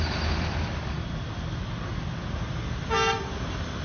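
One short vehicle-horn toot about two and a half seconds in, the loudest sound, over a steady low engine rumble.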